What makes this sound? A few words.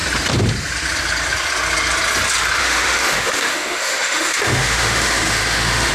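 reversing alarm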